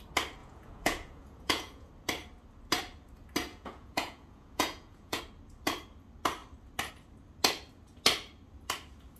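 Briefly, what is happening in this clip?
A hand tool chipping at packed ice on a paved driveway.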